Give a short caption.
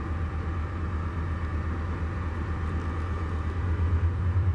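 Metrolink commuter train's diesel locomotive running steadily as the train moves through the station, a low engine drone with whining overtones.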